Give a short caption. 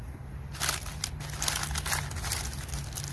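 Plastic packaging crinkling and rustling as it is handled, over a steady low rumble.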